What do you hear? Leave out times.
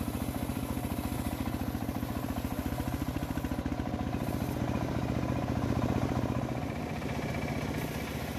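Engine-driven homemade band sawmill running steadily with a rapid pulsing beat as its band blade saws lengthwise through a teak log.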